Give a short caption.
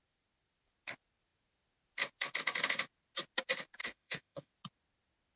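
A scatter of short sharp clicks at uneven intervals.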